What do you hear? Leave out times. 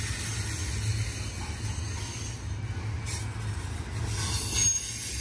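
Freight train cars rolling past with a steady low rumble, wheels squealing thinly and high on the rails.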